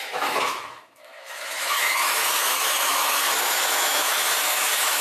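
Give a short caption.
Corded electric drill boring a hole freehand through a metal plate clamped in a bench vise, the bit grinding into the metal with a steady high whine.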